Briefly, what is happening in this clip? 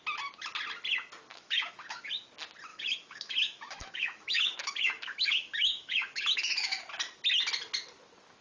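Pet budgerigars warbling and chattering.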